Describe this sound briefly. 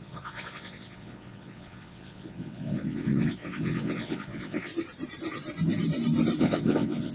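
Crayon rubbed back and forth on paper in quick, steady scraping strokes, colouring in.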